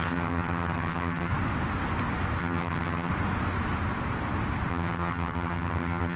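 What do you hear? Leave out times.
Steady outdoor background noise: an even hiss with no clear events, and a few faint, short high ticks.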